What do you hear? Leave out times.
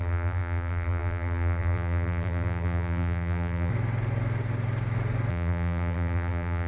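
Triumph T120 parallel-twin motorcycle engine running at a steady cruise, a constant low drone with wind and road noise rushing over the microphone.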